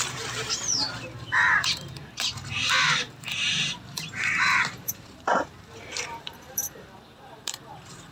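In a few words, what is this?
crow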